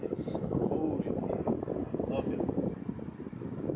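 Mercury Cougar's A/C blower on max at full fan speed, air rushing out of the dashboard vents and buffeting the microphone held close to them, a steady ragged rush.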